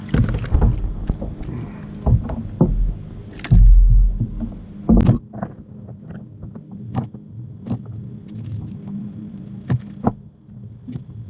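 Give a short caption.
Irregular knocks and bumps on a plastic sit-on-top kayak with light water sloshing, as a hooked pickerel is reeled in and lifted aboard.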